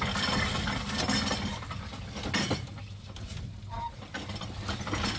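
Engine idling steadily, with a couple of sharp metallic knocks and clinks.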